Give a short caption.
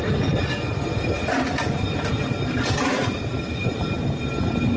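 A steady mechanical hum with three sharp metal clanks as a steel axle shaft is drawn out of a lathe chuck and knocks against the machine.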